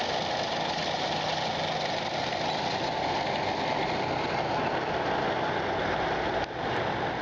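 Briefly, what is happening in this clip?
Tracked armoured vehicles (tanks and an armoured recovery vehicle) driving past in a column: a steady, loud drone of heavy diesel engines mixed with the rumble of tracks on asphalt.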